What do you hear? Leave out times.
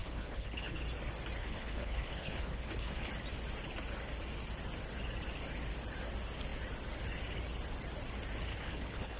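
Crickets chirping in a steady, faint, high-pitched trill of rapid pulses that never breaks.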